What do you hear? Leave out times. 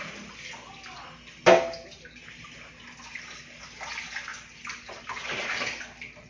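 Tap water running into a kitchen sink during dishwashing, with dishes and glasses knocking and clinking against each other and the sink now and then.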